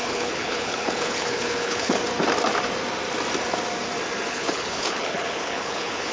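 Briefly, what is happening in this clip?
Small wood fire in a folding grill crackling over a steady hiss.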